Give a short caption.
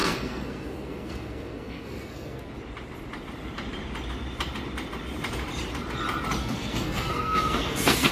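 New York City subway J train accelerating out of an elevated station.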